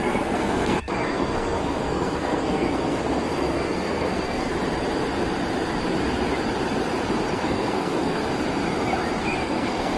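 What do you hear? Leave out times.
Steady rush of water from a small waterfall and stream.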